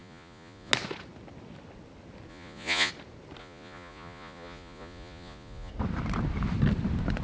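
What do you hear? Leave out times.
Dry sticks snapping.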